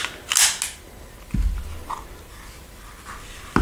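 Empty magazine pushed up into the grip of a 1917 DWM LP08 artillery Luger: two sharp metal clicks within the first second as it slides in and latches, the second the loudest. A soft low thump follows about one and a half seconds in, and another just before the end as the pistol is handled.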